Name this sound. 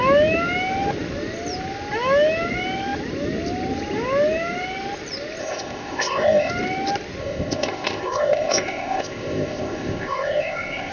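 diesel locomotive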